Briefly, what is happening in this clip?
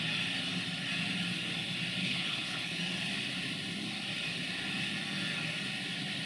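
A steady, low drone of distant vehicles under an even hiss, holding level without rising or fading.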